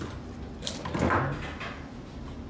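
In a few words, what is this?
flower arrangement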